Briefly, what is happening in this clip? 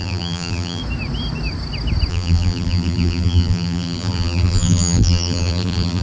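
Outdoor ambience: a steady high insect drone, with birds chirping and trilling over a low rumble.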